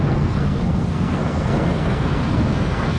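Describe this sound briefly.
Personal watercraft engine running steadily at speed.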